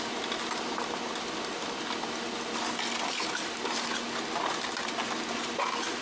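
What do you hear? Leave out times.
Cables being handled and bundled with hook-and-loop cable ties: light rustling and scattered small clicks of plugs and cords.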